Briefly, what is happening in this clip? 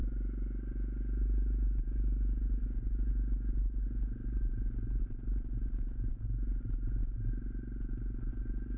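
Pit bike's small single-cylinder four-stroke engine running on a trail ride, the revs rising and falling.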